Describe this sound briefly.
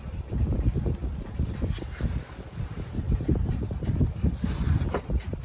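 Low, uneven rumble of wind on the microphone, swelling and fading, with scattered small clicks and knocks as a young macaque handles and eats fruit at a wooden table.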